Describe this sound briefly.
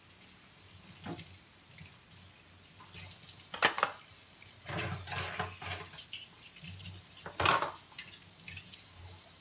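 Kitchen tap running into the sink while dishes are scrubbed and rinsed.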